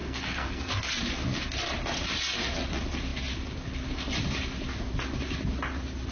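A few soft scuffs and rustles as a dog shifts and lies down on a tile floor.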